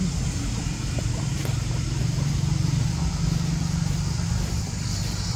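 A steady low rumble that swells about halfway through, with a continuous high drone of insects above it that grows louder near the end.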